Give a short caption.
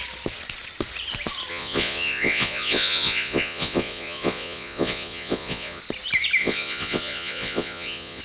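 Frogs calling.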